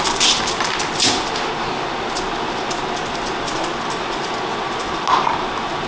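Motor-driven conveyor-belt marble lift running steadily, with scattered sharp clicks of marbles, a louder pair a little past five seconds in and a low thump near the end.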